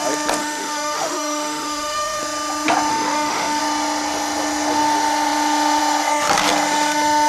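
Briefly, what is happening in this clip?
Log splitter's motor running with a steady hum and whine while the ram forces a log onto the wedge. The wood gives several sharp cracks as it splits.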